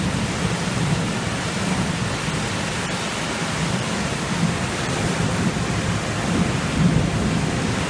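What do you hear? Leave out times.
Torrential rain pouring down in a steady, loud hiss, with floodwater rushing through the street.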